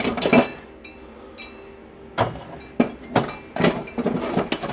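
Hard objects being handled and put away: a series of knocks and clatters, with short clinks that ring briefly.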